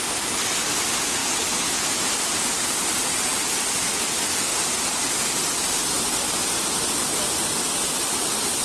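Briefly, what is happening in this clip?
River rapids: whitewater rushing and churning over rocks in a steady, unbroken wash of noise.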